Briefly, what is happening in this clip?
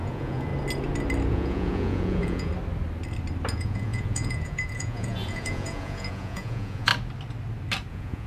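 A spoon stirring a drink in a glass, clinking against the glass many times, with a faint high ring between the clinks.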